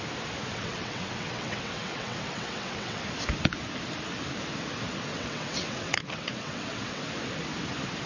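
Steady rushing of a river, with two short knocks a few seconds apart.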